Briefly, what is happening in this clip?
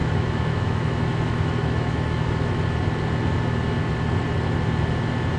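Airbus A350-900's Rolls-Royce Trent XWB turbofan and airflow heard inside the cabin in flight: a steady low drone with several high, steady whining tones over it.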